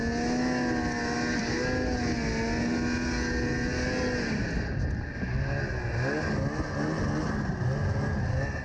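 Snowmobile engine running hard at high, steady revs while pushing through deep snow, then backing off about four and a half seconds in, with the revs rising and falling in short swings afterwards.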